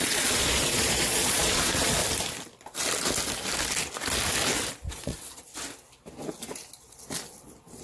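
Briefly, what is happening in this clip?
Stiff cotton canvas of a military rucksack with leather straps rustling and crumpling as it is handled and turned over.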